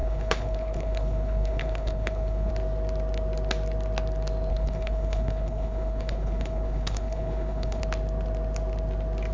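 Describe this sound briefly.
Crust of a freshly baked loaf of bread crackling as it cools (the 'singing' of bread): sparse, irregular small sharp clicks and pops, over a steady background hum.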